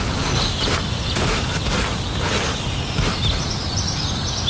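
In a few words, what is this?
rake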